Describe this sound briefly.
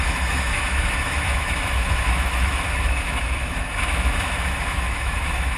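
Steady wind buffeting on the microphone of a camera mounted on a moving Kawasaki KLR 650 dual-sport motorcycle, with the bike's single-cylinder engine and road noise underneath.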